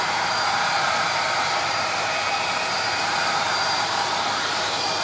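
Steady whooshing noise, like a fan or blower running, with a faint high whine; a soft low bump comes near the end.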